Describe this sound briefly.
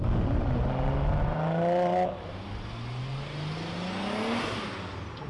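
Volkswagen VR6 narrow-angle six-cylinder engines in modified Golfs accelerating hard, several cars in turn, their note climbing and dropping back with each gear change.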